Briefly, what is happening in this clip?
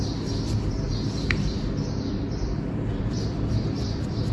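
Gloved hands handling a fabric pouch packed with pressed white powder: soft, faint rustling.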